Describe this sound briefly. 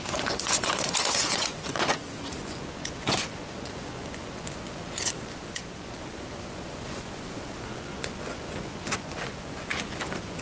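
Wax-paper wrapper of a 1985 Topps Garbage Pail Kids trading-card pack being torn open and crinkled.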